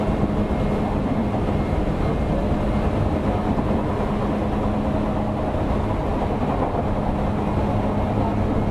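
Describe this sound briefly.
Onboard running sound of a Tokyu 8500 series electric train, heard from inside a motor car, running steadily along the line. A steady low hum and rolling noise go on throughout.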